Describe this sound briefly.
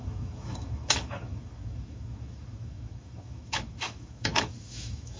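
Mostly quiet, with a low steady hum and a few faint, short clicks and light taps.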